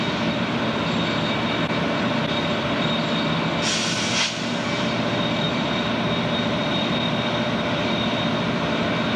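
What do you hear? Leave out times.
Locomotive running in a rail yard: a loud, steady mechanical drone with a constant high whine.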